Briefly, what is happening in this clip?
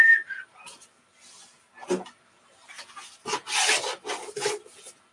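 Trading cards and a clear plastic card holder being handled.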